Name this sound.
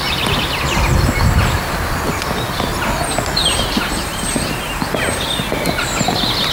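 horse hooves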